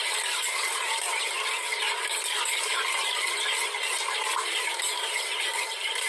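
A metal spoon stirring sugar and water in a small saucepan, a soft steady scraping with scattered light clinks of the spoon against the pan.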